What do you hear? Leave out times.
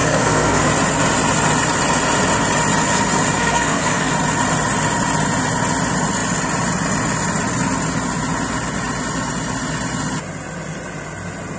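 Scag Turf Tiger zero-turn mower's Cat diesel engine running steadily with its cutting deck engaged in overgrown grass.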